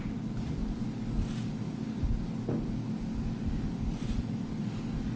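Room rumble with irregular low bumps and shuffling as a group of people moves up to the front of a meeting room, over a steady low electrical or ventilation hum.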